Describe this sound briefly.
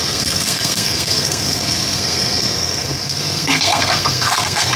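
Steady high-pitched chorus of crickets or other insects.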